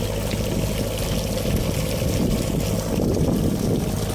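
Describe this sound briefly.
A stream of water pouring from an outlet in a boat's hull and splashing onto the sea, over a steady motor hum from the boat.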